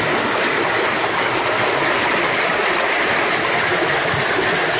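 A small forest creek running: a steady, even rush of flowing water.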